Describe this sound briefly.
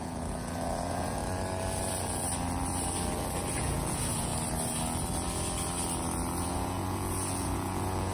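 Mitsubishi TL23 brush cutter's small two-stroke engine running at low throttle while cutting grass and reeds. Its note wavers up and down as the blade takes and sheds load, with frequent short swishes of the cutting head through the vegetation.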